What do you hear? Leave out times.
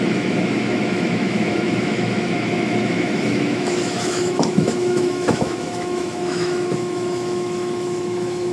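Automatic car wash machinery running: a steady rush of water spray and spinning brushes over a motor hum.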